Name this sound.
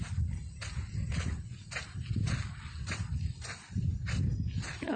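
footsteps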